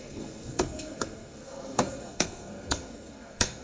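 Chicken being chopped with a butcher's blade on a chopping block: six sharp chops, unevenly spaced about half a second to a second apart.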